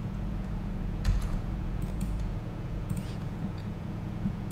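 A few scattered clicks of a computer mouse and keyboard, over a steady low hum.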